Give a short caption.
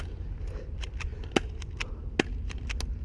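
BB guns going off.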